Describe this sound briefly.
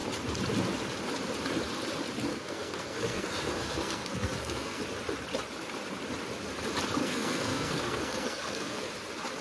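Sea waves washing and surging against shoreline rocks, a steady rushing that swells and falls.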